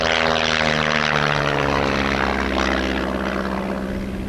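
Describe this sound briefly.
Arrow Active II single-seat biplane's piston engine and propeller during an aerobatic display.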